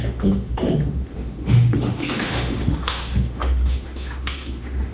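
Drink sloshing in a plastic bottle and being gulped down, then short, sharp puffs of breath blown out through pursed lips to cool a mouth burning from spicy food.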